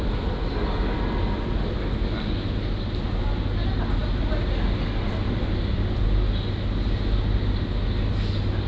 Lukang Longshan Temple, Lukang Township - Walking in the temple
Walking in the temple
Changhua County, Taiwan, 15 February